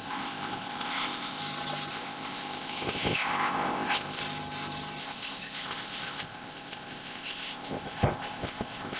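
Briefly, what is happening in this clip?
Hose-fed dog grooming blow dryer running steadily, blowing a small dog's wet coat dry: a constant rush of air over a steady motor whine.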